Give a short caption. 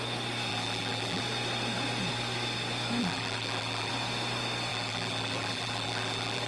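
Rotifer-culture water running steadily from a hose into a nested mesh filter bag, over a constant motor hum.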